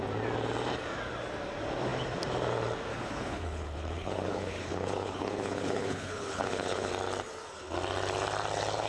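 Diesel engine of a GINAF Dakar rally truck, Cummins-badged, running hard as the truck crosses dirt humps, its low note stepping up and down with the throttle. The level drops briefly about seven seconds in, then the engine pulls hard again.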